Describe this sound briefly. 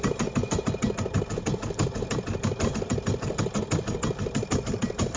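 A fishing boat's engine running steadily with a fast, even beat.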